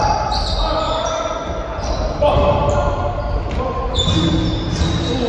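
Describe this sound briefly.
Basketball bouncing on a hardwood gym floor during play, with players' voices and calls echoing through a large gym hall.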